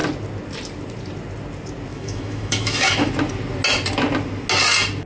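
Metal spatula scraping and stirring potatoes through thick masala paste in a metal kadai: scrapes at the start, a quieter stretch, then more strokes in the second half with a sharp clink against the pan about four seconds in.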